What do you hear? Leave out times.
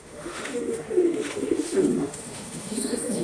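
A flock of domestic pigeons cooing, many low coos overlapping and repeating without a break.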